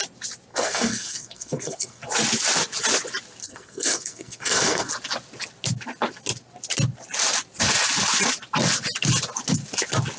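Stack of trading cards being flipped through by hand, cards sliding over one another: several swishing slides with sharp clicks and snaps of card edges between them.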